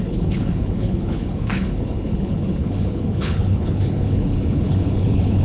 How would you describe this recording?
ambience within the Bio Company eco supermarket, (Sennheiser Ambeo Headset, ifon SE)